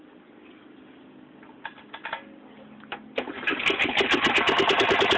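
Small engine starting: a few clicks, then about three seconds in it catches and runs loudly with a rapid, even beat.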